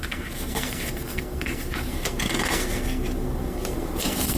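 Paper pages of a small booklet being handled and turned: a run of short rustles and crisp paper flicks, the loudest a little past halfway through.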